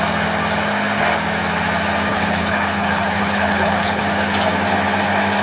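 A vehicle engine running steadily at an even pitch under a wash of noise. The engine note shifts slightly about a second in.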